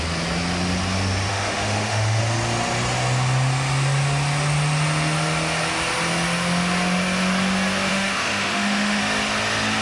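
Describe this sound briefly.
Mazda MX-5's 1.8-litre four-cylinder engine on a chassis dyno run.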